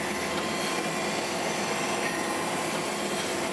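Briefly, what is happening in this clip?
Cam grinder's wheel grinding a lobe of a Ford FE solid-roller camshaft under flowing coolant, a steady grinding rush over the even hum of the machine.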